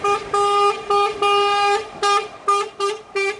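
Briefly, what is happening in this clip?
Truck horns honking in short toots as heavy truck tractor units drive past one after another, with diesel engine and tyre rumble in between.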